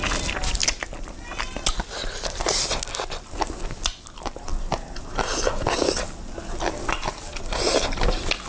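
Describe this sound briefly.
Close-miked eating: chewing with many sharp wet mouth clicks, along with light clicks of fingers gathering food on a steel plate.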